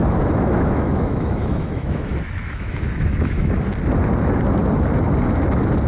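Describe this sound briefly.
Wind buffeting the microphone of a camera riding on a moving mountain bike.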